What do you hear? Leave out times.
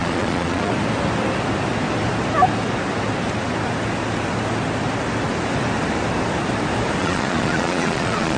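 Steady wash of sea surf breaking on a sandy beach, an even hiss with no clear rhythm.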